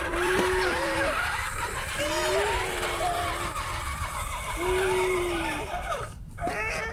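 Drawn-out vocal sounds: several long, held calls with a gently curving pitch, each lasting up to about a second, among shorter voice-like sounds, over a low rumble.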